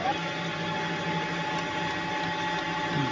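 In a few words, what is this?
milling machine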